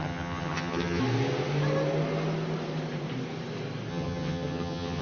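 A motor or engine running with a steady pitched hum. About a second in, the deep rumble cuts out abruptly and a steadier set of tones carries on, one of them rising slightly.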